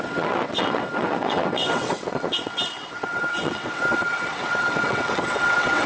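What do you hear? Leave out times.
Fire engines pulling out on a response, their diesel engines running under a steady high warning tone.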